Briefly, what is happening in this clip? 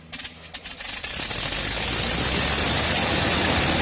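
Le Rhône nine-cylinder rotary aircraft engine being hand-propped on a test stand.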